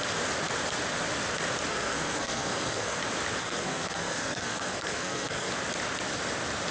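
A mixing utensil clicking lightly and irregularly against a bowl as the cake batter of eggs, sugar, coconut milk and oil is stirred together, over a steady background hiss.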